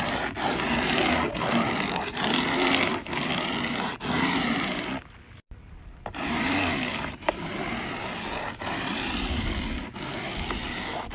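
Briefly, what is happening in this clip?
Metal hive tool scraping old wax comb off a wooden beehive frame.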